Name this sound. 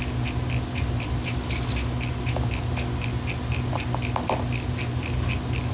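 watch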